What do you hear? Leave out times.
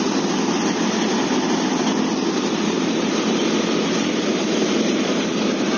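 Tractor-driven Leader wheat thresher running steadily at full speed, its drum threshing wheat bundles and blowing out chaff, over the steady hum of the tractor engine that powers it.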